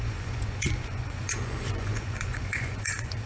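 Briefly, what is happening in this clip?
Compressed-air blow gun blasting short hisses of air through a small-engine carburetor to clear its jet and fuel passages.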